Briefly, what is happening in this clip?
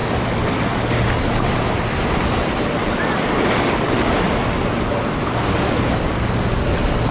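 Surf washing over the rocks in a steady rush, with wind on the microphone.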